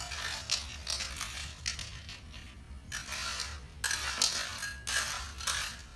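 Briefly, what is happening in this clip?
Shells and utensils clicking and clinking against dishes, in a busy irregular run of short sharp knocks over a low steady hum.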